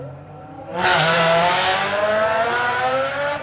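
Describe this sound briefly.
Supercharged 2.0-litre VTEC four-cylinder of a 1997 Honda Del Sol holding revs at the drag-strip start line.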